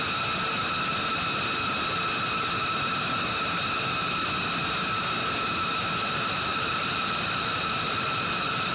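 B-2 Spirit's General Electric F118 turbofan jet engines running on the ground at a steady idle: a loud, even rush with a high whine held at one constant pitch.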